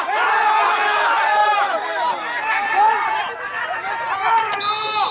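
Voices of players and people on the sideline calling out and talking over one another. Near the end, a referee's whistle blows, signalling the play dead.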